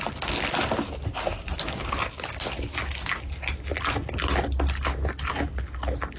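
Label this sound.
snack bag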